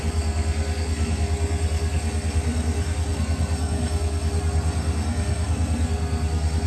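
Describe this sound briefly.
Railway locomotive's engine idling with a loud, steady, evenly pulsing low throb.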